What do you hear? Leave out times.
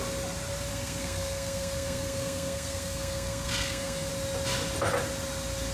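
Steady gym air-handling hum with one constant whine.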